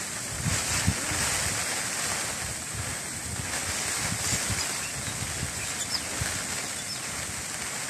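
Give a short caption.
Wind gusting over the microphone, irregular low buffeting over a steady outdoor hiss.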